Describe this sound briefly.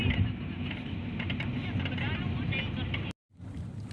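Cabin noise inside a moving passenger van: steady engine and road rumble, with people talking faintly in the background.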